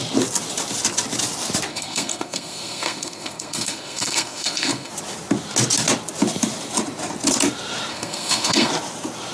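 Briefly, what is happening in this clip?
Orange-handled cutters (nippers) gripping and pulling small tacks from the old wooden stem and gunwale of a canoe: irregular clicks, snaps and scrapes of metal on wood.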